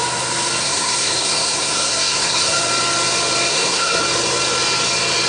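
BNSF freight train passing close by: loud, steady noise of steel wheels rolling on the rail, with a few thin high tones running over it. It cuts off suddenly near the end.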